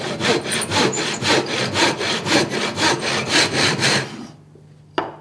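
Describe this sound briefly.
Hand saw cutting through a small piece of timber at 45 degrees in quick, even back-and-forth strokes, taking off the bulk of the waste for a chamfer.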